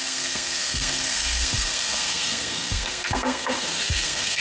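Bacon frying in olive oil in a frying pan, a steady sizzle, with a quick cluster of sharp knocks a little over three seconds in.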